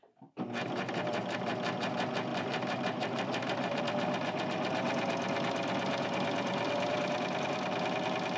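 Bernina serger (overlocker) running at a steady speed as it stitches and trims the short-end seam of a knit T-shirt neckband. It starts about half a second in, runs for about eight seconds and stops shortly before the end.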